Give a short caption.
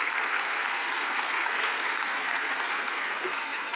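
Audience applauding steadily.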